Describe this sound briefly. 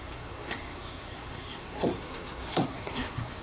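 A carving knife whittling air-dried basswood.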